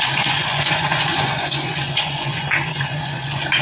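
Battered artichoke pieces frying in a pot of hot oil: a soft, steady sizzle with a few small pops.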